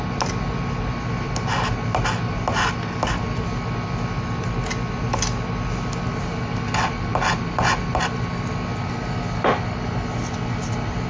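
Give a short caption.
Scratch-off lottery ticket being scratched with a small metal tool.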